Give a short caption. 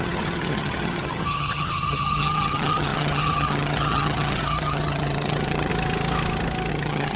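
Bizkart rental kart's engine running hard, heard from the driver's seat, its pitch sliding down and back up several times as the kart slows for corners and accelerates out of them.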